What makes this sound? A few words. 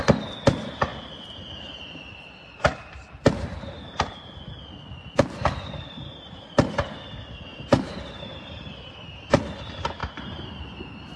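fireworks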